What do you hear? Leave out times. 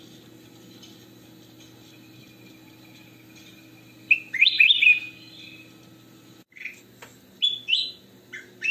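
Ruby-throated bulbul (kutilang emas) singing in short bursts of quick sweeping whistled notes.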